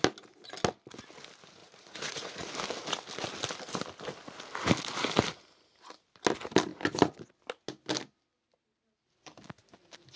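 Plastic packaging crinkling and rustling in irregular bursts as it is handled and unwrapped, with a few sharp knocks. It drops out completely for about a second two-thirds of the way through, then comes back fainter.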